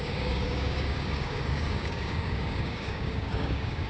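Old farm tractor engine running steadily, a continuous low rumble.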